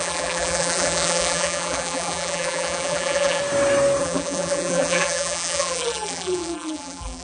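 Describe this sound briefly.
Dyson DC07 Animal upright vacuum cleaner running with a steady whine over its suction noise while it picks up cornflake crumbs on carpet.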